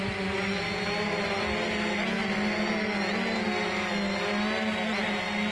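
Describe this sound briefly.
FIMI X8 SE quadcopter drone hovering, its four propellers giving a steady whine of several tones together.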